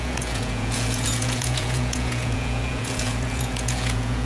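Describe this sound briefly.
Shark upright vacuum cleaner running steadily on carpet, with a constant motor hum and high whine.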